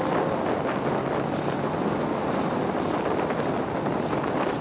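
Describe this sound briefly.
Motorcycle riding at a steady speed: heavy wind rushing over the microphone over a steady engine hum.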